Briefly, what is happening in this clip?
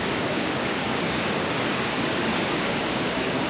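Steady roar of the American Falls at Niagara, heard close up from a tour boat on the river below.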